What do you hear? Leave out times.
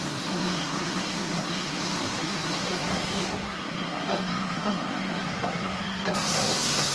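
Wheelie bin being pressure-washed on a bin-cleaning trailer: the engine and pump run with a steady hum under the hiss of water spraying.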